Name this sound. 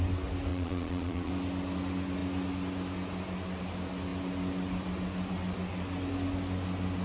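hum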